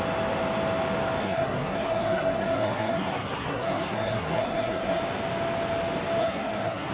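Steady, even hiss and rumble with one constant whining tone running through it, like machinery or a fan.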